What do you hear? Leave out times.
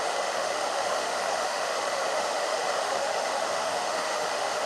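Handheld hair dryer blowing steadily over wet acrylic pour paint.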